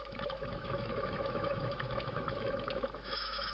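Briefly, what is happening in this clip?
Underwater sound as picked up by a scuba diver's camera.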